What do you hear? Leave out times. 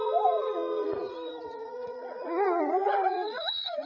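A woman and a pack of wolves howling together.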